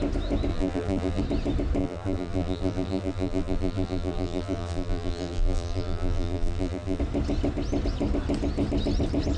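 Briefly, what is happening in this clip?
Air compressor of a standing Tobu 6050-series electric train running with a fast, even pulse, shaking the crew-compartment door so that it rattles in time with it.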